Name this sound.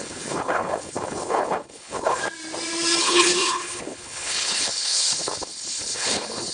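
steam locomotive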